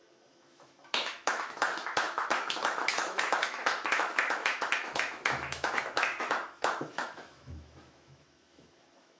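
A small audience applauding: many separate hand claps start about half a second in, keep up for about six seconds, then die away.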